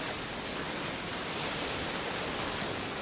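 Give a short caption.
Whitewater rapids rushing and churning around a canoe, a steady, unbroken wash of water noise.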